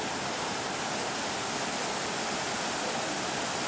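Floodwater rushing and churning through a wide channel: a steady, loud rush of water.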